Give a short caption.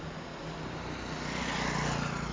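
Street traffic with a motor vehicle passing close by.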